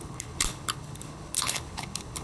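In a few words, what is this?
lock pick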